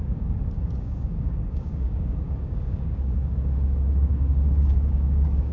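A car driving, heard from inside the cabin: a steady low rumble of engine and tyre noise that grows louder about three and a half seconds in.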